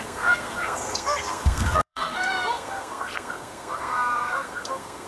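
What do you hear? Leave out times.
A flock of geese honking, faint, with many short calls overlapping.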